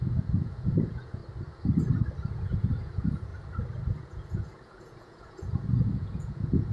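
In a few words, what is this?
rumble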